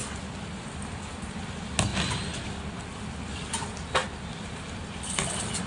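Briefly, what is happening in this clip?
Aikido partners taking breakfalls on tatami mats: a handful of sharp thuds and slaps as bodies and hands hit the mat.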